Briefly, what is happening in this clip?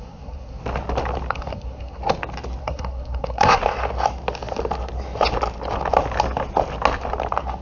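Hard plastic toy and its clamshell packaging being handled: a few sharp plastic clicks and snaps.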